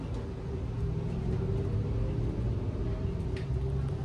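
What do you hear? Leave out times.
New Flyer XN35 bus's Cummins Westport L9N natural-gas engine heard from inside the cabin as the bus pulls away and accelerates.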